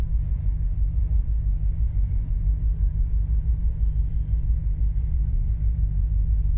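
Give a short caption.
Steady low rumble of a large container ship under way, its engine and hull vibration carrying through the ship, even in level with no gusts or single knocks.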